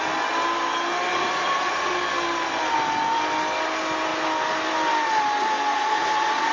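Engine running steadily while the Toyota's front winch reels in cable, pulling a small IH tractor. A pitched whine near the top of the sound drifts slightly up and down.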